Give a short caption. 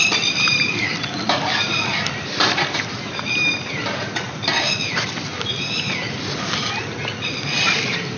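Birds calling.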